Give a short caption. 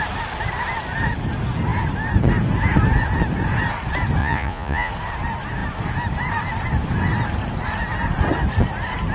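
A large flock of geese honking continuously, a dense chorus of overlapping calls.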